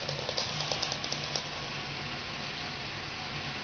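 Puppies' claws clicking rapidly on a hardwood floor for about the first second and a half, over a steady low hum.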